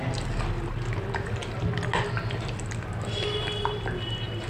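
Thin batter being stirred with a spoon in a glass bowl: faint wet squishing, with one light click of the spoon against the glass about two seconds in.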